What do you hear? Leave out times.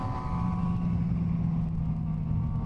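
Suzuki GSX-S1000's inline-four engine with an aftermarket Firetong exhaust running at a steady cruise under the rider.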